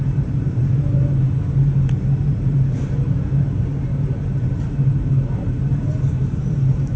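Steady low drone and rumble of a large ferry under way, its engines and machinery heard inside the ship's cabin.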